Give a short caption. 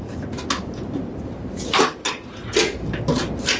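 Scattered light clicks, taps and clatter of hands working at a refrigerator's rear panel, fitting the sheet-metal bottom panel and its screws.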